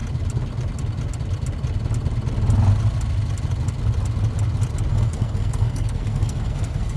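A classic car's petrol engine idling roughly, with a low, wavering rumble and a brief louder swell about three seconds in. The owner suspects the rough running comes from an ignition coil wired back to front.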